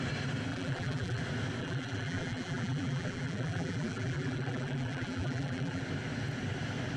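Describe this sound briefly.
Firefly Alpha rocket's first stage with its four Reaver engines, a steady rumbling roar during ascent, slowly fading as the rocket climbs away.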